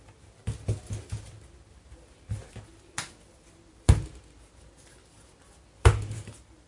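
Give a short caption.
Hands working brioche dough on a kitchen worktop.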